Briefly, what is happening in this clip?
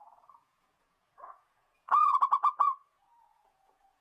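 Zebra dove (perkutut) singing.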